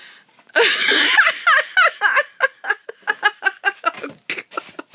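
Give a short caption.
A person laughing hard.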